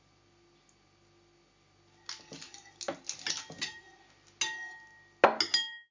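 Metal spoon stirring liquid in a ceramic bowl, clinking against its sides in a quick run of clinks with short rings. The clinks begin a little over one and a half seconds in, the loudest comes about five seconds in, and they stop abruptly.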